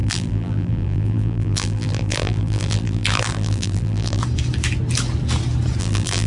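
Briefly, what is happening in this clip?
Makeup packaging being opened by hand: scattered faint crinkles, clicks and snaps, over a steady low hum.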